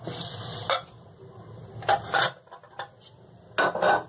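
Plates and glass bowls being handled on a tabletop: a few sharp clinks and knocks, two of them close together near the middle and two more near the end, with a brief rustle about half a second in.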